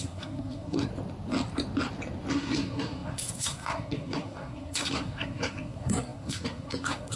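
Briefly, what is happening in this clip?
Close-up mouth sounds of eating crispy glass-noodle funchoza with chicken: steady crunching and chewing with many small wet clicks.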